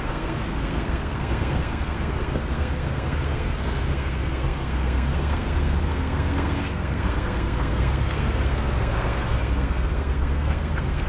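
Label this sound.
vehicle engine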